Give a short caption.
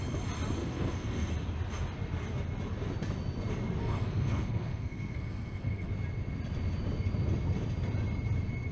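Freight train rolling past close by.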